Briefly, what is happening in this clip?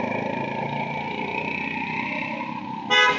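Vehicle engine noise fading away.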